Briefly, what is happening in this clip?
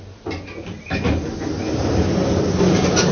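Hydraulic elevator's automatic sliding doors opening: a few clicks.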